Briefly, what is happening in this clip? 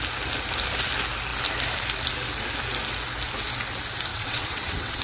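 Canned corned beef, kidney beans and bell pepper sizzling in oil in a frying pan: a steady frying hiss with scattered small crackles.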